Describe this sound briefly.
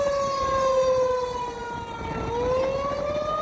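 A siren wailing.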